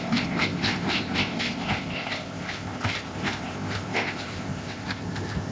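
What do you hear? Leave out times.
Hitachi Zaxis 210F amphibious excavator travelling on its pontoon tracks: the diesel engine runs steadily under a rapid, even clatter of the track chains.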